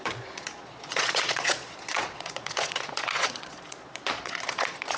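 Foil packets of modelling clay crinkling as they are handled, in irregular clusters of crackles that start about a second in.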